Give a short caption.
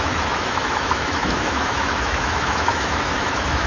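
Steady rain falling, an even hiss of drops hitting a surface.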